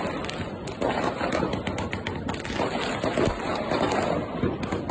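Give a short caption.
Many fireworks going off together: a dense, irregular run of bangs and crackles.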